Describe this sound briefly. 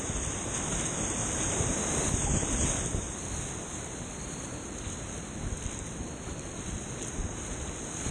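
Whitewater rapids rushing around a kayak.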